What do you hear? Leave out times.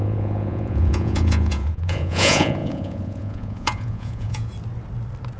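Metal spatula scraping across a charcoal kettle grill's grate as grilled food is lifted off.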